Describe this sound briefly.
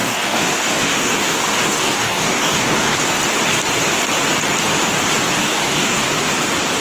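Fast-flowing floodwater rushing through a flooded street, with heavy rain.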